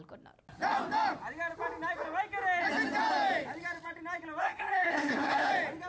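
A crowd of protesters shouting slogans together, starting about a second in after a brief pause and going on in loud, repeated shouts.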